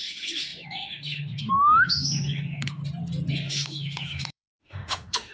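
Indian ringneck parakeet chirping and chattering, with one short rising whistle about one and a half seconds in. Near the end the sound breaks off briefly and a rapid run of sharp, even clicks begins.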